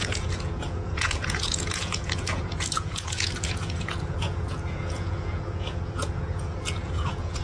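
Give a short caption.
Close-miked eating sounds: chewing and the wet tearing of a sauce-soaked, egg-wrapped burger pulled apart by hand, with crinkles of its paper wrapper.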